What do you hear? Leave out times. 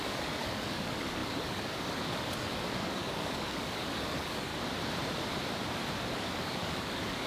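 Fast-flowing river rushing as a steady, even hiss.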